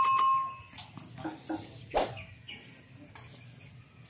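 A bright bell chime rings for just under a second at the start, then a tennis racket strikes the ball sharply about two seconds in.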